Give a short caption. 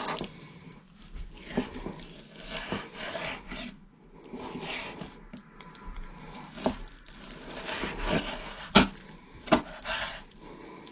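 Kitchen knife slicing raw beef on a wooden chopping board: irregular soft cutting and scraping strokes, with a few sharp knocks on the board.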